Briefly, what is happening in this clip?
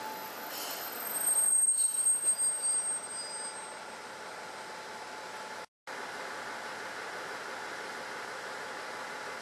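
Electric train at a station platform.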